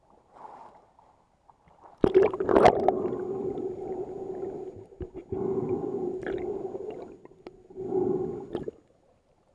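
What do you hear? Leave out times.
Water gurgling and sloshing over an action camera's waterproof housing as it dips under the sea surface, with many sharp clicks, in two long stretches with a near-silent pause between them.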